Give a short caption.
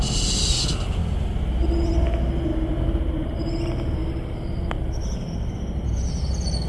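Outdoor street ambience with a low steady rumble.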